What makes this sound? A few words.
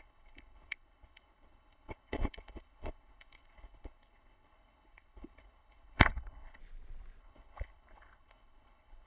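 speargun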